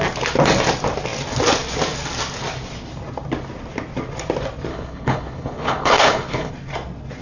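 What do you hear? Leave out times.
Cardboard retail box of Upper Deck hockey card packs being handled and opened, its flaps tearing and the foil pack wrappers rustling and crinkling, with scattered light clicks and knocks on the glass counter.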